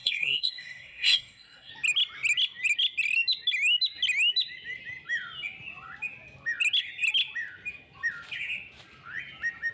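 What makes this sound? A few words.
magpie-robin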